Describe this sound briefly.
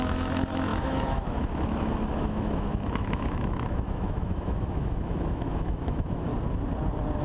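CCM R30 supermoto's 644 cc single-cylinder engine under way. Its pitch climbs and drops back at gear changes a few times, holds steady at cruising speed for a long stretch.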